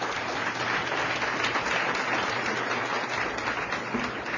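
Lecture-hall audience applauding, a dense patter of many hands clapping that thins out near the end.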